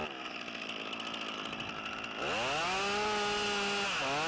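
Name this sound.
chainsaw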